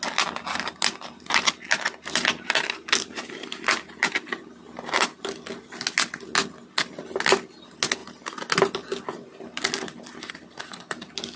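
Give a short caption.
Die-cut 3D puzzle pieces being pressed out of their printed puzzle sheet: an irregular run of sharp snaps and small tearing sounds as the pieces break free.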